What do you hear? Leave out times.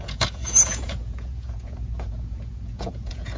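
Fiskars paper trimmer in use: a few light clicks.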